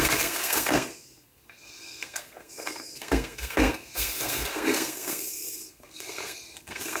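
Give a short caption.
Handling sounds of a cardboard model display box being picked up and turned over in hand: irregular rustling and scraping.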